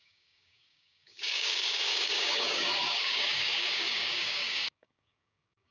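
Water poured into a hot steel pot of pan-toasted broken spaghetti, hissing and sizzling as it hits the hot metal and turns to steam. It starts about a second in and cuts off suddenly about four and a half seconds in.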